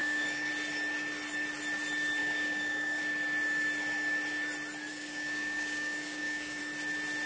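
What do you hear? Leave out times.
Small cordless handheld vacuum running with a steady high-pitched whine as its nozzle works over a leather bag's suede lining.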